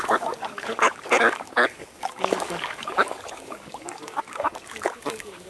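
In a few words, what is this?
duck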